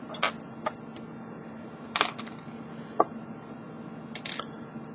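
Small brass parts of a Brinks deadbolt lock cylinder clicking and clinking as they are handled and set down on a desk: about eight short, irregular clicks, over a faint steady hum.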